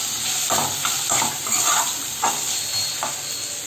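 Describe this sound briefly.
Sliced green chillies sizzling in hot oil in an aluminium kadai while a metal spatula stirs and scrapes against the pan.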